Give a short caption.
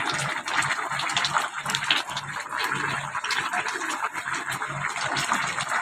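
Papaya and fish curry boiling in a pot, a steady bubbling with many small pops and crackles.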